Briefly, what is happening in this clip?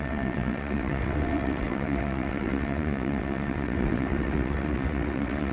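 Hitachi-built ScotRail Class 385 electric multiple unit running along, heard from inside the carriage: a steady rumble of wheels and running gear with a whine from the traction motors.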